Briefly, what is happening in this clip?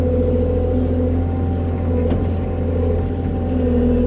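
Excavator's diesel engine running steadily, heard inside the cab.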